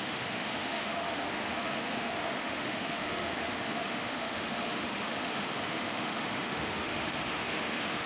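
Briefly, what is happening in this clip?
Steady rushing of surf breaking on the shore, with the faint hum of fishing boats' engines running offshore.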